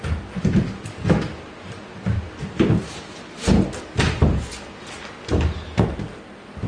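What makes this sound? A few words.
plywood sheet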